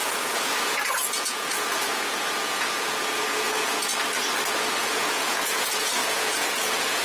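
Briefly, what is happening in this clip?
Scattered light metallic clicks and knocks of a spanner and hands on a metal lathe during levelling adjustments, over a steady background hiss.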